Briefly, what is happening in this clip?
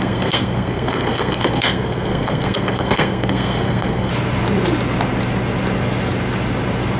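Plastic-sleeved trading cards (Dragon Shield sleeves) being handled and sorted in the hand.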